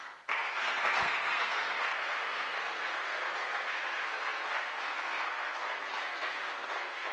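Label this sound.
audience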